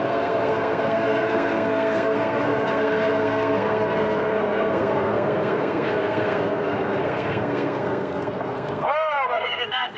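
Several D Stock hydroplanes' two-stroke racing outboards running flat out at racing speed, a loud, steady engine note made of several overlapping tones. The engine sound cuts off abruptly about eight and a half seconds in.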